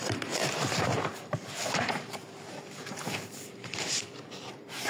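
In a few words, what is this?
handling noise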